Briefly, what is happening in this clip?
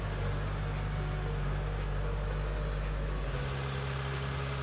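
Kubota compact tractor's diesel engine running steadily while it carries a bucket load of rocks.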